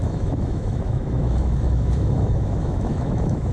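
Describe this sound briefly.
Fishing boat's engine running steadily under heavy wind buffeting on the microphone.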